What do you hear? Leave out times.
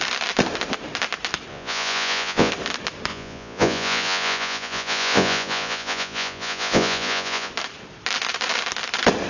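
AAH Fireworks 'OOH's & AAH's' 500-gram aerial repeater cake firing shot after shot.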